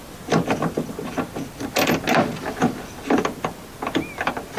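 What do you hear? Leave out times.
Hand ratchet clicking in runs of quick strokes.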